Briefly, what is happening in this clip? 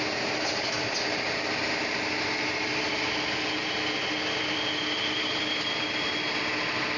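CNC lathe with an automatic bar loader running: a steady machine hum carrying a high whine that swells a little.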